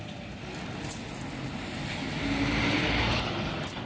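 A road vehicle, most likely a bus, passes close by. Its engine and tyre noise builds through the second half and peaks about three seconds in. Metal clinks, typical of an elephant's leg chains, come about a second in and again near the end.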